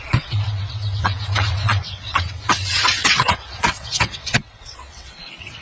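Bamboo clicking and knocking: about a dozen sharp, irregular clacks of bamboo poles and slats being handled and stepped on, stopping about four and a half seconds in.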